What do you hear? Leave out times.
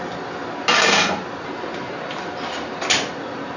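Food being taken out of a plastic zipper bag with chopsticks: a few light knocks and clicks.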